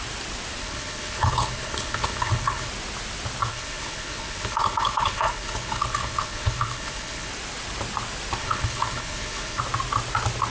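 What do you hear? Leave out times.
Computer keyboard typing: faint, scattered keystrokes in short irregular runs with pauses between them, typing out a terminal command.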